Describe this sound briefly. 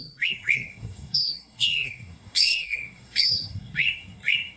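Male green leafbird (cucak ijo) singing.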